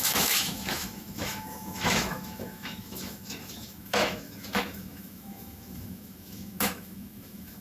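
Wood fire crackling in a small cast-iron wood-burning stove, with a few sharp, irregular pops, the loudest about halfway through.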